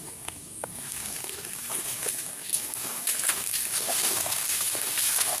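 Shallow muddy water in a flooded paddy field splashing and trickling, with many small irregular splashes and drips that get louder toward the end.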